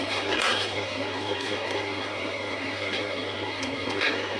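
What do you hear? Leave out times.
A steady appliance hum with a few sharp clicks and taps of plastic food containers being handled and set down on a stone counter.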